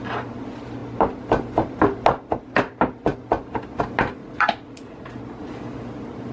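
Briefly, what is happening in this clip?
Large kitchen knife chopping toasted chicken on a wooden cutting board.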